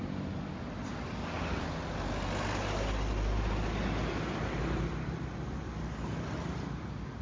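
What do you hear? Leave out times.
Road traffic passing close by: a stream of motor scooters, cars and trucks, each going by in its own swell of engine and tyre noise.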